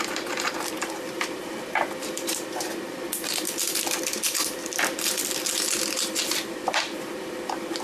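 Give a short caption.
Dell R710 server's cooling fans running steadily, with a couple of sharp clicks as the failed drive's hot-swap tray is released and pulled from its bay.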